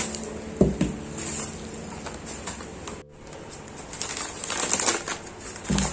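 Light taps, clicks and crinkling, as of objects and packaging being handled, with a sharper knock about a second in.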